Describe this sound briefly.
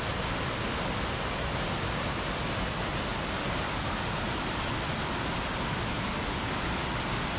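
Whitewater river rapids rushing steadily through a narrow rock gorge, a loud, unbroken wash of water.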